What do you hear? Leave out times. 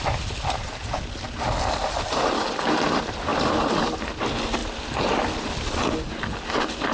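Wind buffeting the microphone of a chest-mounted camera during a mountain bike ride, a steady low rumble, with repeated knocks and rattles of the bike over rough trail.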